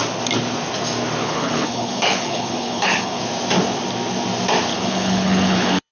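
Kitchen utensil knocks over a steady low hum: four evenly spaced knocks about a second apart, then a louder clatter after a brief break near the end.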